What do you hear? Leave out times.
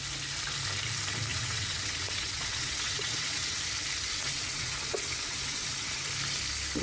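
Pieces of salted tongue sole coated in lemongrass and chili sizzling steadily as they fry in hot oil in a wok. A few sharp light clicks sound as the pieces are laid in and moved with chopsticks.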